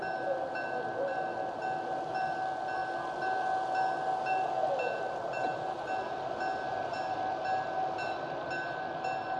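Railroad bell ringing in an even rhythm, about two strokes a second, over a steady pitched hum and the rumble of the train.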